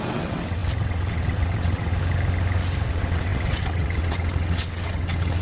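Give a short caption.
A JCB skid-steer loader's diesel engine running steadily.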